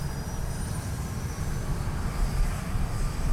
Microphone pointed at planes revving engines on tarmac
East Elmhurst, NY, USA, 3 March 2017, 11:30